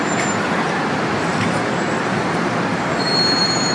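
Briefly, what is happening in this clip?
Steady street traffic noise, an even rush with no distinct events standing out.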